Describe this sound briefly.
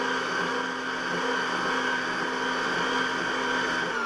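Mito MX100 stand mixer motor running at low speed, beating cake batter in its steel bowl: a steady whine over a low whirr.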